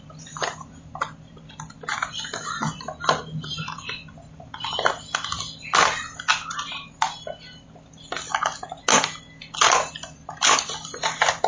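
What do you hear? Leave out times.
Thin cardboard box being opened and handled: rustling and scraping of the card with scattered sharp clicks and taps.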